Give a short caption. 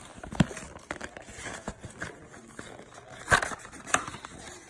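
Clear plastic blister and cardboard backing of a Matchbox diecast toy car's package being torn open and crinkled by hand: a long run of irregular crackles and short rips.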